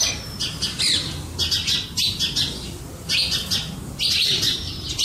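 Spoon stirring sugar into grated raw mango in a metal saucepan: faint, gritty scraping strokes in short uneven runs with brief pauses.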